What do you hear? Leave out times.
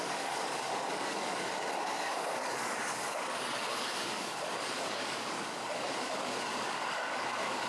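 Keio 7000-series electric commuter trains running across a steel-girder railway bridge and along the track past close by, a steady train noise of wheels on rail.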